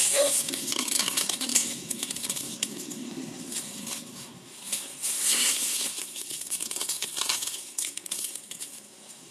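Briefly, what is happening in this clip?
Hailstones crunching and rattling against one another as a hand pushes through a pile of them, in irregular bursts of small clicks.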